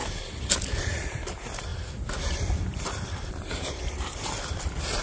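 Footsteps scrambling up a loose gravel slope: irregular crunches of shoes on stones, with one sharper knock about half a second in, over a steady low rumble on the phone's microphone.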